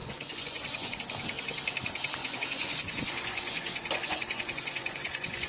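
Boat outboard motor running at low throttle under a haze of wind and water noise, with a fast, even ticking through most of it.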